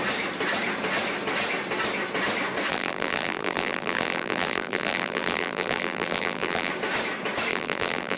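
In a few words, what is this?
hammer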